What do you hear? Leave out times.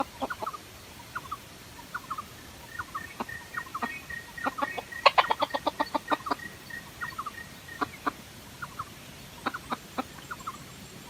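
Wild junglefowl clucking faintly.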